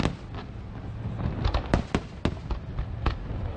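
Aerial firework shells bursting: about a dozen sharp bangs in quick, irregular succession over a steady low rumble.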